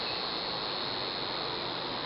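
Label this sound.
insects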